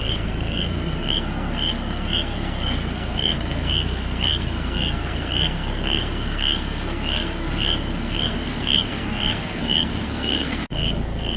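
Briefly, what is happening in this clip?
A frog calling from the floodwater.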